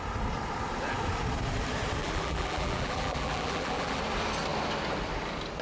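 A car driving slowly across an asphalt parking lot: steady engine and tyre noise, with a short click near the end.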